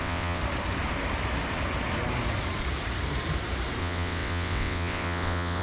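Mountain stream rushing over a small weir and down a walled channel: a loud, steady wash of white water.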